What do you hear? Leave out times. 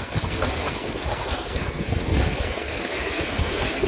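Shallow seawater splashing and sloshing as a person wades among rocks, with wind buffeting the microphone.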